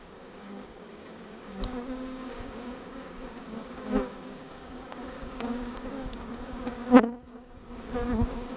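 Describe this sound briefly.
A honeybee swarm buzzing in a steady hum as the bees crowd onto the hive's top bars and move into the hive.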